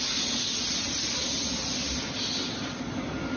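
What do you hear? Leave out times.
Steady machine-shop noise.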